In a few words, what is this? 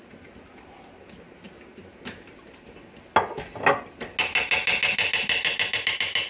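stove igniter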